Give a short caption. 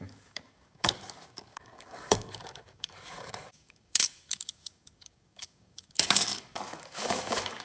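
Utility knife slitting the seal on a cardboard box: a series of sharp clicks and scrapes.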